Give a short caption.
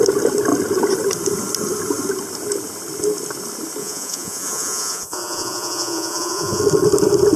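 Scuba diver's exhaled bubbles gurgling out of the regulator, heard underwater.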